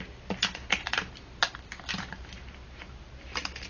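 Irregular sharp clicks and clatter of hard plastic crankbaits being handled in a small clear plastic tackle box, bunched in quick clusters.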